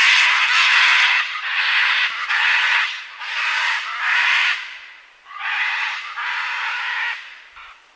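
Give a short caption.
Scarlet macaw calling.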